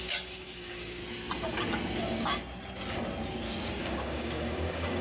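A sharp metal clank from the pipe clamp on the well casing, then a low mechanical hum from the pump service truck's hoist that grows steadily louder as it lifts the pipe string.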